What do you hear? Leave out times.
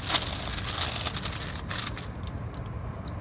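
Steady low road and engine rumble inside a moving car's cabin.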